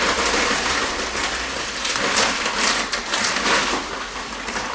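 Brown sugar rustling and crackling in its paper bag as it is scooped out and packed for measuring, with a few sharper rustles in the middle.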